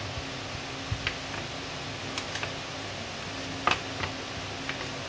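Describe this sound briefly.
Knife cutting through a firm, chilled cookie-dough log, the blade clicking on the plastic tray at each slice.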